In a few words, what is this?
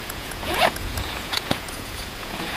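zipper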